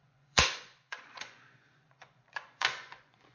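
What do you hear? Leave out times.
Plastic handle of a Dyson DC37 vacuum cleaner clicked onto the body over its spring.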